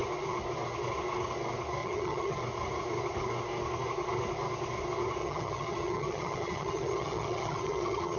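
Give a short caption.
KitchenAid tilt-head stand mixer running on a low speed with its dough hook, kneading sticky bread dough in the metal bowl: a steady motor and gear hum with several constant tones and no change in pace.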